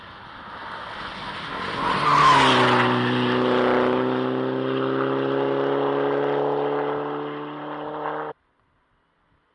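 Rally car at speed, engine at high revs growing louder to a peak with a burst of tyre noise, then a steady, slightly falling engine note that cuts off abruptly near the end.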